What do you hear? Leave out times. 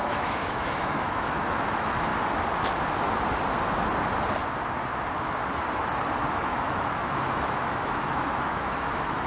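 Steady noise of road traffic crossing the road bridge overhead.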